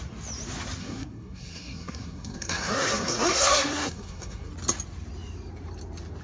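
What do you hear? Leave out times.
A cotton canvas tent door being opened and rolled back by hand: the fabric rustles, with a zipper and short scrapes and knocks.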